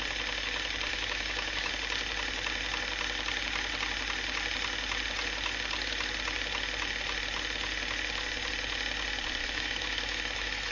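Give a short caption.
Narrow-gauge film projector running: a fast, even mechanical ticking from the film transport over a steady hum.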